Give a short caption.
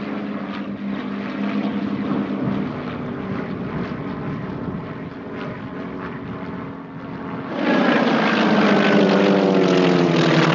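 Propeller drone of a pair of Cessna O-1 Bird Dog light aircraft flying overhead, steady in pitch.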